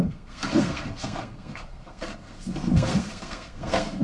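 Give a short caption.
Paper file folders and cardboard boxes being rummaged through and moved: irregular rustling, sliding and soft knocks of cardboard and paper.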